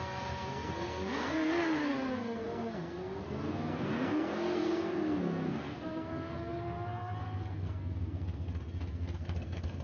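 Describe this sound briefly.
Stock 2006 Suzuki GSX-R1000's inline-four engine at a drag strip.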